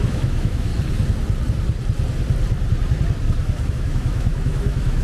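Rainy city street ambience: a loud, steady low rumble of traffic over an even hiss of rain, with no single event standing out.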